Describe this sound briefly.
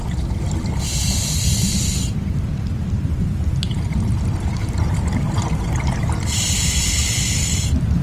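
Scuba diver breathing through a regulator underwater.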